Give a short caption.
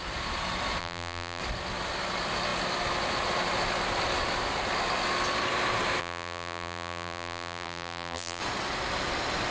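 Valtra tractor's diesel engine running steadily under load while it pulls a five-furrow reversible plough through stubble.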